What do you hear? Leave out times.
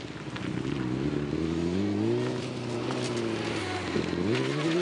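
Formula SAE race car's four-cylinder engine revving hard as the car is driven through a slide.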